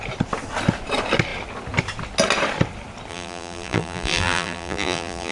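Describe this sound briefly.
Metal hoe blade chopping into soil: a string of irregular sharp thuds.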